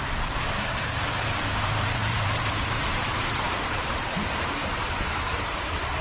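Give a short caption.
Steady rushing of flowing water, a stream or spillway, with a low rumble underneath.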